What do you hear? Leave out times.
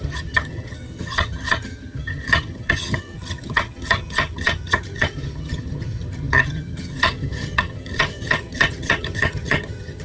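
Kitchen knife chopping chayote on a wooden cutting board.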